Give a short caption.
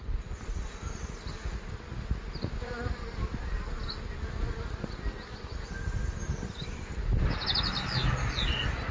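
Honeybees buzzing in flight.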